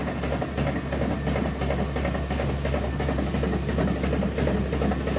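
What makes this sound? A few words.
grain mill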